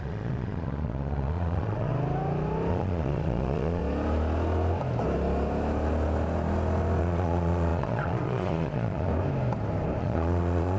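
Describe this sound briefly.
Yamaha XSR700's 689 cc parallel-twin engine and exhaust under way, the revs climbing and dropping back step by step through the gear changes. Heard from a lavalier mic in the rider's back pocket.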